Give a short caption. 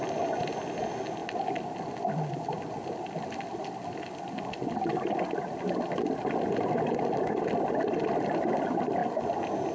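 Scuba diver breathing through a regulator underwater, heard through the camera's housing.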